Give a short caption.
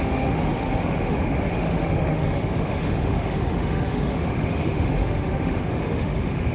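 Moscow Metro train running between stations, heard from inside the carriage: a steady rumble of wheels and running gear with a faint high whine.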